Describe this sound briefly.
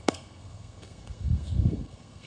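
Pickleball rally.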